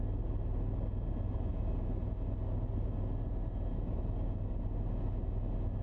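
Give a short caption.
Tour helicopter in steady flight: a constant loud low drone from the rotor and engine, with a few steady high whining tones above it that hold without change.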